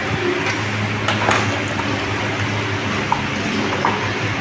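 Four short clicks of a 13 mm ring spanner on the bar nuts of a chainsaw's clutch cover as the nuts are worked loose, over a faint steady hum.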